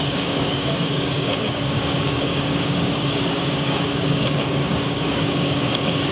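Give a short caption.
Milling machine running steadily while its disc form cutter cuts the thread of a worm shaft under flowing coolant: a steady machine hum with a constant hiss above it.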